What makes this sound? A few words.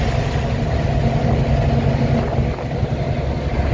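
truck engine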